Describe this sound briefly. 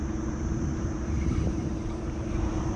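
A motor drones steadily, with a low rumble of wind on the microphone over it.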